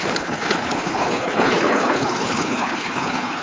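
Small dirt bike engine running as the bike rolls down a loose dirt and gravel hill trail, with scattered short clicks and knocks throughout.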